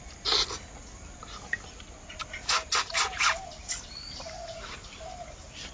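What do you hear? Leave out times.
People eating rice and fish by hand: scattered wet clicks, lip smacks and a short slurp as fish is sucked and chewed, with the louder smacks in clusters. Birds call faintly in the background.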